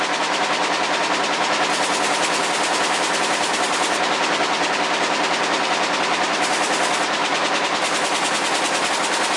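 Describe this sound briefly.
Air-jet loom running at speed while weaving denim.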